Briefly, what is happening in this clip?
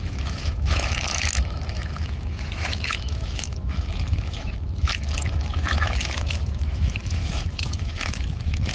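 Water sloshing and splashing, with irregular short splashes.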